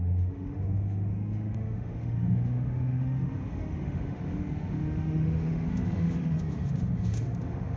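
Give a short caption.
Toyota Corolla GLi 1.3's four-cylinder engine heard from inside the cabin, accelerating hard through the first three gears of a manual gearbox, its revs climbing in each gear and dropping back at each shift.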